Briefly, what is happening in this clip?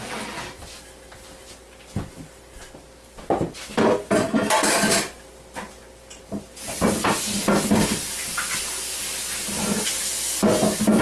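Wooden rolling pin working pie dough on a floured wooden counter.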